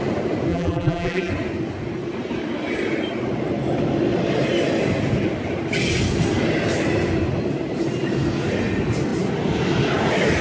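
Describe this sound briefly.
Double-stack freight train's well cars rolling past at close range: a continuous loud rumble of steel wheels on rail, clacking over the rail joints, with several sharper bursts of clatter along the way.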